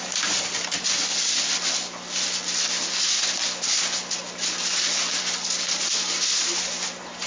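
Plastic bubble wrap crinkling and rustling in repeated bursts as a wrapped stone is lifted out of a cardboard box and handled.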